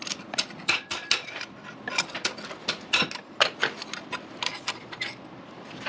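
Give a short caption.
Hand hammer striking a carbon-steel skillet handle clamped in a vise, a long run of sharp metal-on-metal blows bending a curve into the handle.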